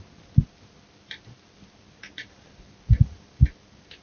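Screwdriver undoing a toilet seat's blind-fixing screw: a few faint clicks spread out, and short soft knocks, a cluster of three near the end.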